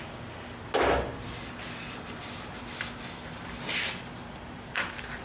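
A sharp knock about a second in, then a couple of lighter clicks and a soft rustle: small engine parts and tools being handled on a workbench during disassembly.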